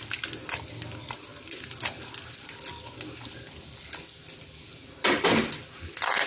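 Scissors snipping and plastic packing tape crinkling as a tape-wrapped parcel is cut open, with a few louder rips and crinkles of the tape being pulled apart by hand near the end.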